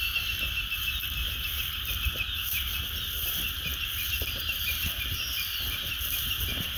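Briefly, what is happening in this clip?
Outdoor wildlife chorus.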